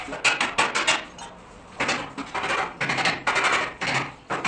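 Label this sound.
hand tools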